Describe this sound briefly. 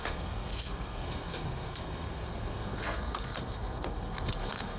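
Irregular clicks, taps and short rustles of a handheld camera being handled and moved, over a low steady rumble.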